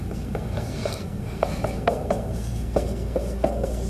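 Dry-erase marker writing on a whiteboard: a run of short strokes and taps.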